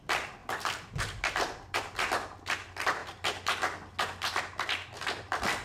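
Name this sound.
percussion ensemble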